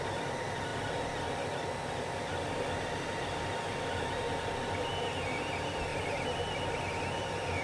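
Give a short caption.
Creality CR-10 3D printer running a print: steady whir of its cooling fans with a constant tone, and short whines that shift in pitch as the stepper motors move the print head.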